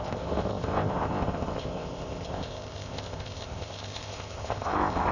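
Motorbike riding at speed: wind rushing over the microphone on top of the engine and tyre noise, swelling briefly about four and a half seconds in.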